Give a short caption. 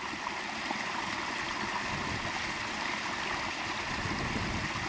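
Small brook pouring over a little stone dam into a pool, a steady splashing rush of falling water.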